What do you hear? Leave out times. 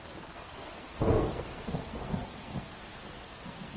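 Heavy rain pouring steadily through a thunderstorm.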